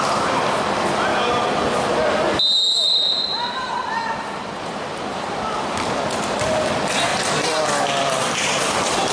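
Basketball game in an echoing gym: voices and ball bounces, cut about two and a half seconds in by one short, high, steady referee's whistle blast stopping play. The noise drops for a few seconds after the whistle.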